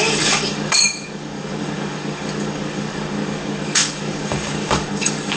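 A metal spoon clinks sharply against kitchenware about half a second in, ringing briefly, then taps lightly twice more near the end, over a steady low hum.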